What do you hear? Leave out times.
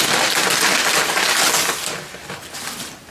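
Paper takeout bag and food wrappers crinkling as hands rummage through them, in bursts.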